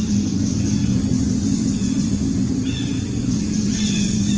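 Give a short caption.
Outdoor ambience: a steady low hum runs under a steady high hiss.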